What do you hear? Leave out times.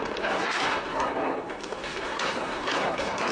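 Large flipchart paper sheets being lifted and flipped over the top of the pad, with a run of rustling swishes and crackles of paper.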